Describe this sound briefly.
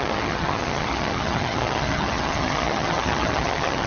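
A steady rush of running water, with irregular low rumbles of wind buffeting the microphone.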